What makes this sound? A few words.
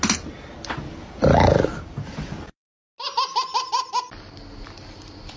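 human voice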